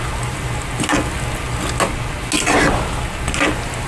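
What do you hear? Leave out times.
A spatula stirring mung bean stew with vegetables in a metal pot, clinking and knocking against the pot about a dozen times at irregular intervals, with scraping between the knocks.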